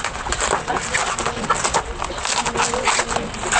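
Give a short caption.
Plastic parcel wrapping crinkling and tearing in short, scattered snaps and crackles as it is pulled open by hand.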